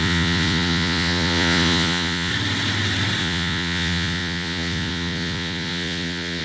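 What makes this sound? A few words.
lawn tractor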